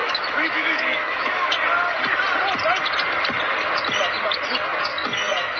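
A basketball dribbled on a hardwood court, with repeated irregular bounces, over steady arena noise and faint voices.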